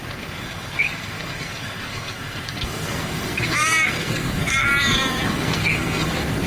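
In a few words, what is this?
raven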